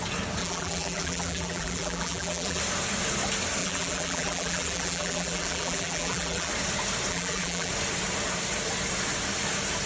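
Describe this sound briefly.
Cold water pouring from an overhead rain shower head, the spray splashing on a person's body and the tiled floor.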